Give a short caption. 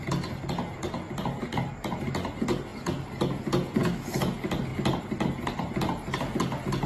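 Metal spoon stirring egg and milk in a plastic measuring jug, knocking against the jug's sides in a rapid, steady clicking.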